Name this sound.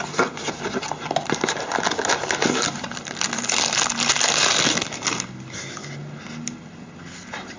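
plastic bag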